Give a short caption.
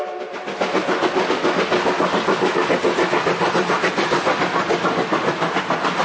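Steam locomotive approaching, its exhaust chuffing in an even rhythm that grows louder and quicker.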